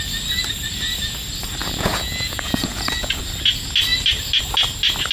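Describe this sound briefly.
Evening chorus of small paddy frogs and insects: a dense, pulsing mass of calls under a steady high insect whine.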